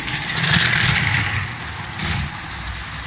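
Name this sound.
toy train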